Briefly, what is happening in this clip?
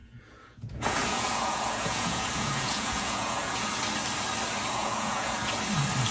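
Bathroom tap running into a sink.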